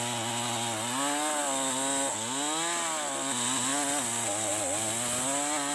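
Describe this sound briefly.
Small two-stroke chainsaw cutting into a tree trunk.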